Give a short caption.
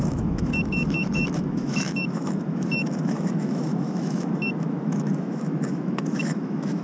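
Handheld metal-detector pinpointer beeping in short high beeps, singly and in quick runs of two to four, as it is probed into a hole in sandy beach gravel.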